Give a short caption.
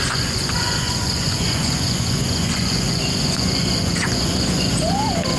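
Steady pulsing chirr of insects over a low background hum, with a few faint clicks and a couple of short chirps.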